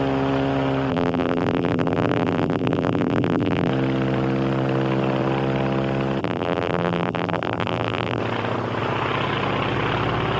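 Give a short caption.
Propeller aircraft engine in flight, a steady drone that sinks slowly in pitch.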